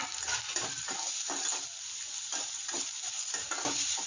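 Spoon stirring and scraping chopped onion and carrot around a metal pan, with the oil sizzling underneath as the vegetables sauté. The scrapes repeat about two or three times a second.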